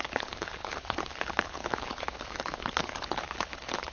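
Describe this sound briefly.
Rain falling on an umbrella: a steady hiss of many drops with frequent sharper ticks of single drops striking the canopy.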